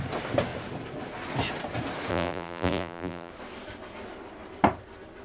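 Irregular knocks and rustling handling noise from someone moving about a boat's cabin with a handheld camera, with a sharp knock about four and a half seconds in.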